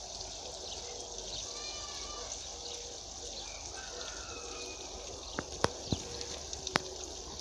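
Steady running or trickling water, with a few faint short chirps early on and several sharp clicks in the second half.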